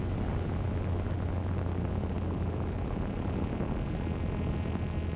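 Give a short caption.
Multirotor drone's motors and propellers humming steadily, as picked up by its onboard camera.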